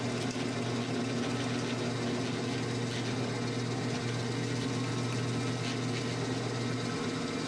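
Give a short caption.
Drill press motor running steadily at about 450 RPM while a hollow-chisel mortising bit is fed down into wood again and again, with occasional scraping knocks from the chisel cutting. The chisel has been waxed with beeswax and is cutting freely, no longer sticking.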